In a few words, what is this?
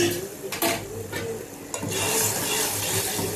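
sizzling milk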